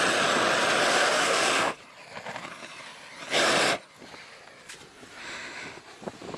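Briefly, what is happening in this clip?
Propane roofing torch firing on torch-on bitumen felt.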